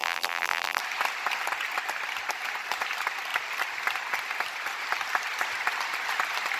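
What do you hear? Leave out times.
Audience applauding steadily.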